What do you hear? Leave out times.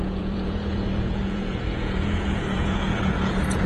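Motorbike engine running steadily while riding, with road and wind noise and a steady low drone.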